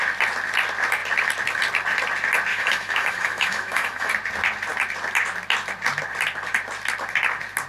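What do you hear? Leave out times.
Audience applauding, many people clapping without a break.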